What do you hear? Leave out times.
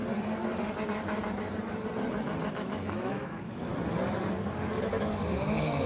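Engines of a pack of stock cars racing on a dirt track: many engines at once, their pitch rising and falling as the cars accelerate and lift off.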